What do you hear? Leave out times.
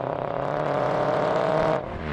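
Turbocharged 2.5-litre boxer four of a 2004 Subaru Forester XT, fitted with a Blouch 18G-XT turbo, pulling hard under full throttle.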